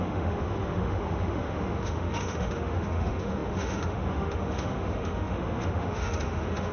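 Steady low rumble inside a car, with a few short crackly sounds about two, three and a half and six seconds in.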